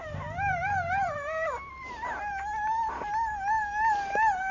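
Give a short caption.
Day-old German shorthaired pointer puppies whimpering and squealing in high, wavering cries, often several at once.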